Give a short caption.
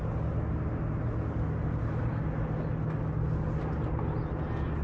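Steady low rumble of open-air ambience, even throughout, with no distinct events.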